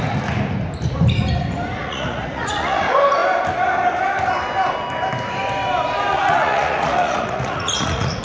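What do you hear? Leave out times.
A basketball dribbled and bouncing on a hardwood gym floor, under steady spectator chatter and calls that echo through the hall.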